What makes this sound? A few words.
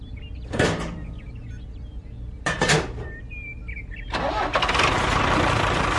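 engine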